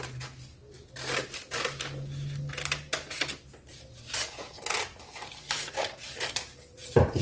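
Scissors cutting a paper sewing pattern: a run of irregular snips and paper rustles.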